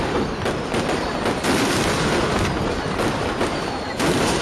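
Aerial fireworks shells bursting in quick succession: many sharp bangs over a continuous rumble and crackle, with louder bursts about one and a half seconds in and again near the end.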